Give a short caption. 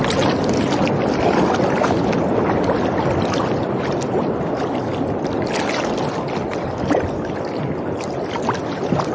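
Choppy sea water rushing and slapping against a kayak's hull, with irregular splashes from the strokes of a Greenland paddle.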